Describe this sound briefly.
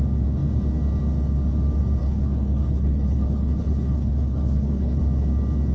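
Steady cabin noise of a Bombardier CRJ900 on final approach: its rear-mounted General Electric CF34 turbofans and the airflow make a constant low rumble.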